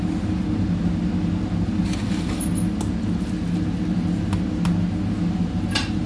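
A steady low hum, with a few faint light clicks scattered through it.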